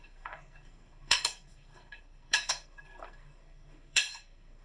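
A spoon clinking and scraping against a plate as shredded carrots are pushed off it into a mixing bowl: several sharp clinks, some in quick pairs, about once every second or so.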